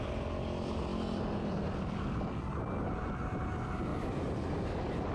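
Steady wind rush over a bike-mounted action camera's microphone while riding along a paved road, mixed with the rumble of the bicycle's tyres and faint passing motor traffic.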